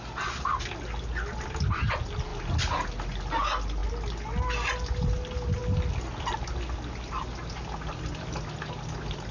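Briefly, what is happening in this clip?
Water dripping and splashing, with scattered clicks and knocks from handling, over a low steady hum.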